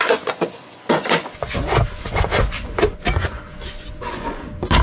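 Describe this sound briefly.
Handling noise as a wooden side panel and the wood-veneered top cover are taken off a hi-fi receiver: a string of sharp clicks and knocks of wood on sheet metal.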